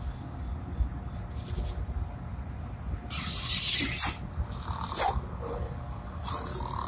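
Crickets chirping in a steady high trill. About three seconds in, a rush of noise builds and ends in a sharp crack, followed by another sharp click about a second later and a short rush after that, as a lightsaber blade lights up and is swung.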